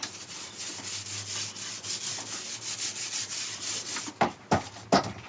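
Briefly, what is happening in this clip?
Small paint roller rolling emulsion onto a wall, a repeated sticky swishing of back-and-forth strokes with a few short pauses while the roller is reloaded or moved.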